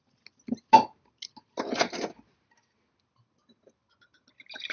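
A cork pulled out of a wine bottle with a wing corkscrew: a sharp pop about a second in, then a short rustling scrape. Near the end, wine glugs out of the bottle into a glass.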